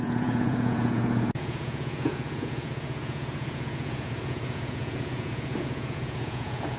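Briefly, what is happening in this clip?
Small engine on a pickup truck's bed running steadily with an even hum.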